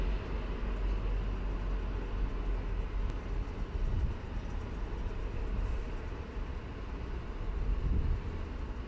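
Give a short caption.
Road traffic on a busy multi-lane road: a steady low rumble of passing cars and buses.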